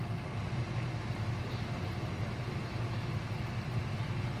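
Pot of short rib stew simmering on the stove, faint bubbling over a steady low hum.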